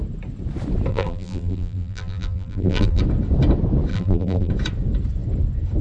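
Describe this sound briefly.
Scattered clicks and knocks from handling a homemade fence-wire winder and its wire reel mounted on a lawn tractor.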